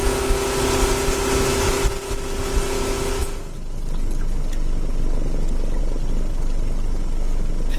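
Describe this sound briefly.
Boat motor running steadily.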